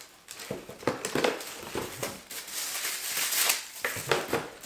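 Cardboard box and plastic bag rustling and crinkling as a package is opened by hand and its contents unwrapped, with a run of uneven crackles.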